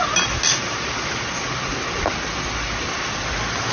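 Stainless steel bowls of stew clinking as they are handled and set down: two quick metallic clinks about half a second in, then one more with a short ring a little after two seconds.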